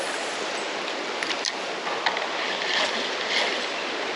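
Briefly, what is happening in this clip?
Steady rush of flowing creek water, high after rain.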